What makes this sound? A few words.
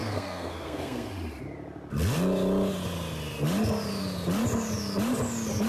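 car engine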